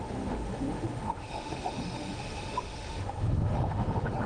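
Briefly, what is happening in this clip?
A scuba diver breathing through a regulator underwater, about five breaths.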